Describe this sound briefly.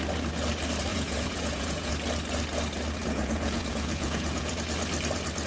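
Floatplane's propeller engine running steadily at constant speed: a continuous low drone with rapid firing pulses, with no rise or fall in speed.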